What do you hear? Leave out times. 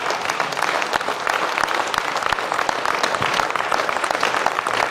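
Crowd applauding: many hands clapping at once, at a steady level.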